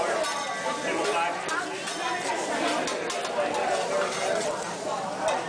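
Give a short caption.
Fried rice sizzling on a hot flat steel griddle as the chef stirs and chops it with metal spatulas, with frequent clicks and taps of the spatulas on the steel.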